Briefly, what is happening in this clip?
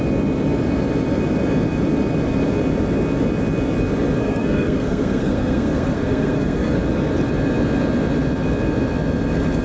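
Airbus A320 jet engines heard from inside the cabin, spooling up to takeoff thrust.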